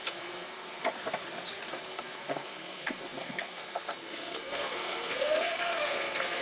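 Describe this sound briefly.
Dishes and kitchen utensils being handled: scattered light clinks and knocks.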